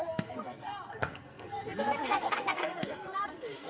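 Three sharp thuds of a ball being struck during play, about half a second, a second and three seconds in, over the steady chatter and shouts of a crowd of spectators.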